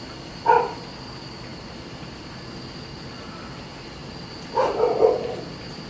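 Neighbour's dog barking: one short bark about half a second in, then a quick run of barks about four and a half seconds in.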